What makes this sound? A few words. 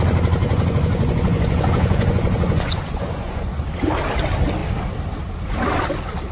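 boat engine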